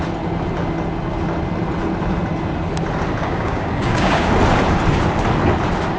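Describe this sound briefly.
Scania L113CRL bus heard from inside the saloon: its 11-litre six-cylinder diesel engine running steadily, with the body and fittings rattling.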